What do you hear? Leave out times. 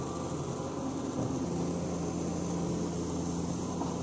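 Heavy construction machine's diesel engine running steadily.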